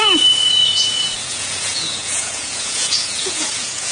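A woman's short vocal cry, falling in pitch, near the start, over a steady high beep-like tone that lasts about a second and a half. After that only a low hiss.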